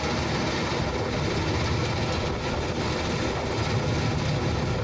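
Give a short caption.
Alluvial ore washing plant running: a steady, loud mechanical din of heavy machinery, with a diesel excavator and vibrating screens shaking and washing ore under water sprays.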